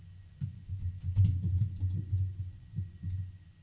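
Typing on a computer keyboard: a run of irregular keystrokes, busiest in the middle.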